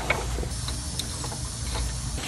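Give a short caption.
Scattered faint metallic clicks and taps as a copper-pipe flaring tool and its flaring bar are handled, over a steady low hum.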